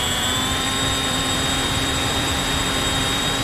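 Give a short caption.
Steady whine of a Bixler 3's electric motor and pusher propeller in flight.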